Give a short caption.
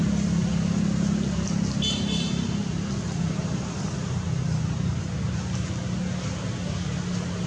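Steady low motor hum, like a vehicle engine running nearby.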